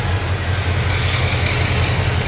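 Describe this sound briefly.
EMD diesel-electric locomotives passing close by under power.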